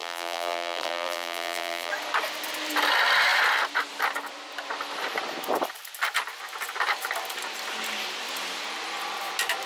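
Clicks and knocks of a folding ping pong table's light metal frame and tabletop panels being handled and set up, with a louder noisy rush of about a second roughly two and a half seconds in.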